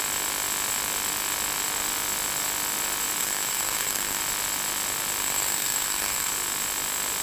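Steady static hiss with a thin, high steady whine running through it: the empty audio channel of an analog FPV video link, with no live sound on it.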